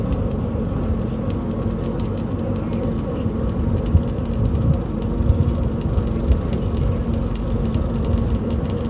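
Borewell drilling rig running: a steady engine drone with a constant hum, over a rapid, even ticking from the drilling, and a few louder knocks around the middle.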